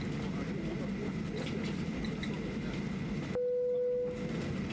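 Cabin noise of a Boeing 737-800 taxiing: a steady low rumble from the idling engines and rolling airframe, with a faint steady whine. Past the middle the rumble cuts out abruptly and a single steady tone sounds for about a second.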